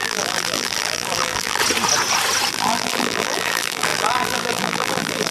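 Water splashing as catla fish thrash in a drawn seine net, with a burst of sharp splashes about three seconds in. Men's voices talk over it.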